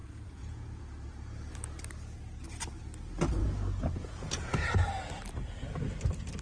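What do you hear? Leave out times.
Knocks, bumps and rustles of someone climbing into an old car's driver's seat, over a low steady hum.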